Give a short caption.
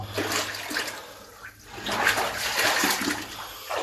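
Irregular scuffing and rustling of someone moving along a narrow rock-cut tunnel close to the handheld phone's microphone, in uneven surges of noise.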